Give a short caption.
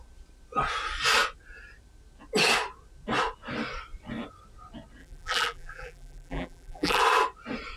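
A man breathing hard through a clubbell workout.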